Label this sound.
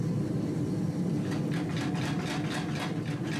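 power hammer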